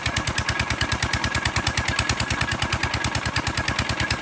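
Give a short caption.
Small engine running steadily with a rapid, even putt-putt firing beat, powering a cable-winch oil-drilling rig.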